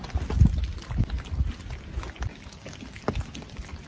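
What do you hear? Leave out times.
Campfire burning.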